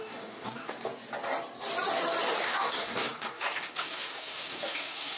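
Cordless screwdriver running in two spells, driving a screw into the metal edge channel of a PVC false ceiling, with short knocks and clicks before it.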